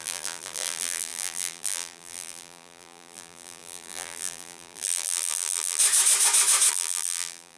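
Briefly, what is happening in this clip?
Sandpaper scraping on balsa wood. First come scattered, uneven strokes.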